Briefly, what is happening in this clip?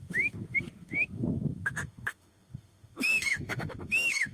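Grey francolin calling: a few short rising notes.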